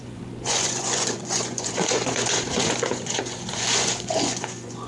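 Close crinkling and rustling, as of crinkly material being handled right next to the microphone. It is full of small crackles, starts under a second in and dies down near the end.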